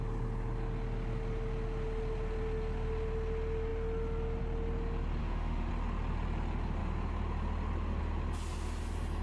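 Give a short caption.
1989 Eagle bus's diesel engine running steadily at low speed as the bus creeps forward.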